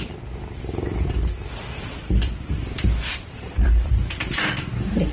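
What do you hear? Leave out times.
Domestic tabby cat meowing.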